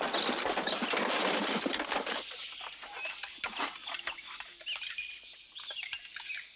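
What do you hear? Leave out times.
Outdoor forest ambience.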